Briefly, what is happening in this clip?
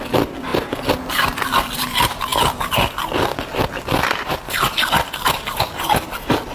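Hollow, thin-walled ice cubes being bitten and chewed, a dense, irregular crunching and cracking of ice between the teeth that keeps on throughout.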